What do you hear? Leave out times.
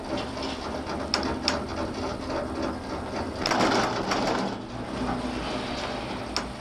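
Steady rattle and hum inside a detachable eight-seat gondola cabin riding the haul rope, with a few sharp clicks.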